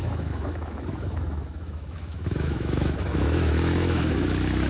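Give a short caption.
Royal Enfield Scram 411 single-cylinder motorcycle engine running, its pitch rising and falling with the throttle.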